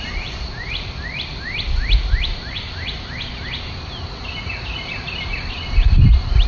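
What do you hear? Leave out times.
A songbird singing in the background: twittering notes.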